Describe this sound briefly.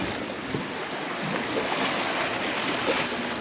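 Choppy open sea rushing and slapping past the hulls of a Leopard 45 sailing catamaran under way, with wind buffeting the microphone: a steady rushing noise.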